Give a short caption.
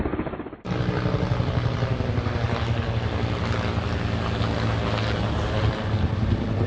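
Military helicopter flying low overhead: a loud, steady rotor and engine drone whose pitch slowly shifts as it moves across.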